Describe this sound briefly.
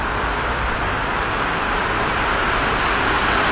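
A steam-hauled train runs through, led by a class 58 steam locomotive: it approaches, goes by, and a long string of old passenger coaches rolls past with their wheels running on the rails.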